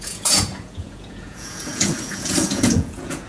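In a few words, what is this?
kitchen tap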